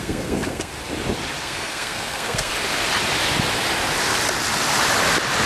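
Small surf waves washing up a sandy beach, with wind on the microphone. The noise grows slowly louder toward the end.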